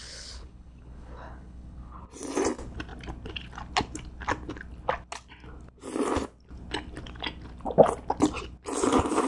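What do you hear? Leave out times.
Close-miked eating of crunchy food: rapid crackly bites and chewing crunches.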